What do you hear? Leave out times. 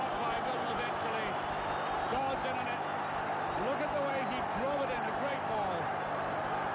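Large football stadium crowd cheering and chanting without a break, a mass of voices celebrating a goal.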